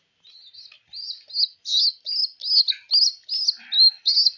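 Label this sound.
pigeon squab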